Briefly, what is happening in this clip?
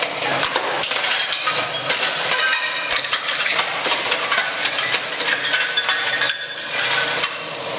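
ROLL-STRIPPER tracked ride-on floor stripper chiselling ceramic tiles off the floor.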